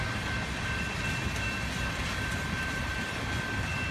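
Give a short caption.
Loaded coke hopper cars of a freight train rolling past with a steady low rumble and wheel clatter.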